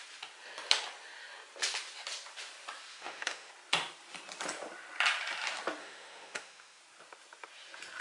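Light clicks and taps of a metal spoon and a plastic cooking-oil bottle being handled as a spoonful of oil is poured out over a plastic mixing bowl; the taps stop about six and a half seconds in.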